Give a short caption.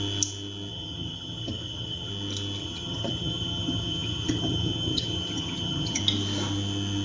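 Induction hob heating a non-stick frying pan.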